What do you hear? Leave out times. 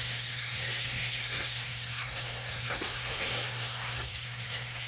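Tap water running into a sink and splashing onto a soaked cloth shirt, a steady hiss.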